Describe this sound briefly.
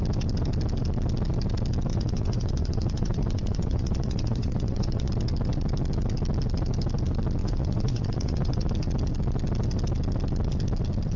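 A small fishing boat's engine running steadily and loudly at an even speed, with a deep, fast chug.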